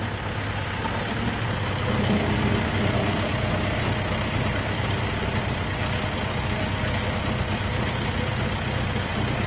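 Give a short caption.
Flatbed tow truck's engine running steadily while its bed is worked to load the vehicle.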